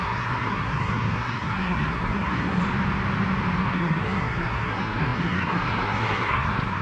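Steady background ambience: a constant hiss with a low hum beneath it. The hum swells a little in the middle, and a few faint high ticks come every second or two.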